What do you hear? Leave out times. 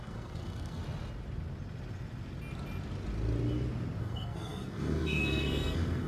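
Street traffic: engines of passing road vehicles rumbling, growing louder in steps, with a few short high beeps.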